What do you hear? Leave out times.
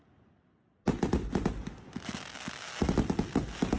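A 1.2-inch, 168-shot fireworks cake firing.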